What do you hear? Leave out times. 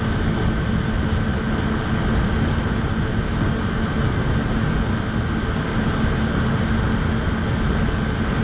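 Airflow rushing over an action camera mounted on a flying model plane, with the steady whine of the plane's propeller motor running at cruise.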